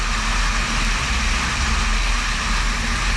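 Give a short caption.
Light aircraft engine running steadily in flight, a constant low drone mixed with airflow noise.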